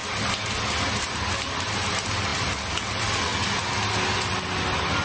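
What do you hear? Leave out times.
Pieces of rice-and-egg pancake with diced luncheon meat sizzling steadily as they fry in oil in a non-stick pan, with a wooden spatula scraping and pushing them about. A steady low hum runs underneath.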